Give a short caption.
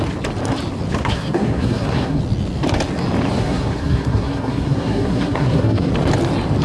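Downhill mountain bike ridden over a rough trail: steady tyre and trail noise with frequent sharp knocks and rattles from the bike, and wind buffeting the GoPro's microphone.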